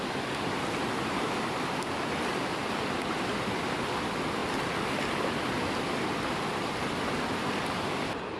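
Whitewater rapids rushing steadily, a dense even roar of churning river water; near the end it turns slightly quieter and duller.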